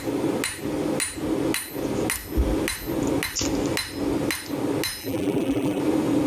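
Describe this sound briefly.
Hand hammer striking a red-hot steel hardie blank held on the anvil.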